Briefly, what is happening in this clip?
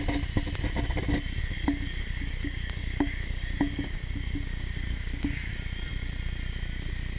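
High-pitched electric whine of a Blade mCX Tandem Rescue micro tandem-rotor RC helicopter's motors and rotors as it flies, the pitch dipping and rising with throttle.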